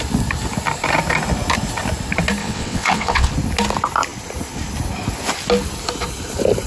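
Scattered, irregular light clicks and knocks: a campfire crackling under a lidded pot, with small clinks of cups and a spoon being handled beside it. The sharpest knocks come about three seconds in and again near six seconds.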